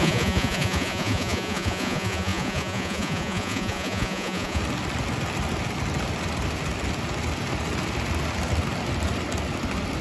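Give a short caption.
N-scale model train running on its loop of track: a steady whir of the locomotive's small motor and the wheels rolling on the rails.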